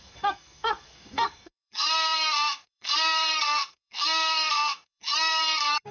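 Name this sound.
goat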